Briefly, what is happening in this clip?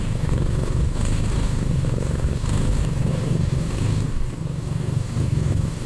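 Tabby domestic cat purring.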